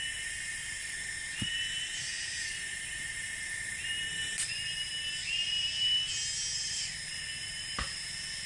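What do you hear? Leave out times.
Rainforest insects droning steadily at a high pitch.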